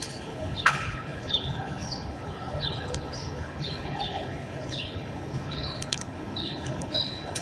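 Small birds chirping in short, repeated high notes, with a few sharp clicks, the loudest about half a second in.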